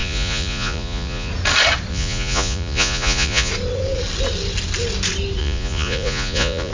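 Paper seed packet crinkling and rustling as seeds are shaken out, with one louder rustle about one and a half seconds in. From about three and a half seconds in, a pigeon coos in a repeated low, wavering phrase.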